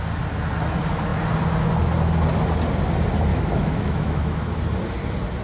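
A passing motor vehicle: a low engine rumble that swells about one and a half seconds in and fades away again.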